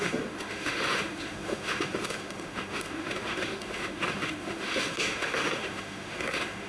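A kitten biting and chewing the edge of a cardboard box, making irregular small crackles and clicks of cardboard. One sharp click about four and a half seconds in is the loudest.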